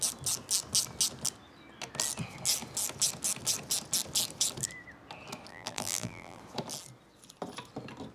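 Hand ratchet wrench clicking as it backs off the nuts on a fuel tank's sender-unit flange. It clicks in two quick runs of about five clicks a second, each a couple of seconds long, followed by a few scattered single clicks.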